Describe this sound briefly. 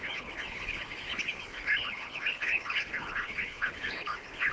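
A large flock of brent geese calling continuously.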